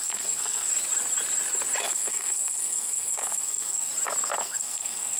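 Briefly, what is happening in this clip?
Insects trilling steadily at a high pitch, with a few short, sharp chirps or ticks scattered through.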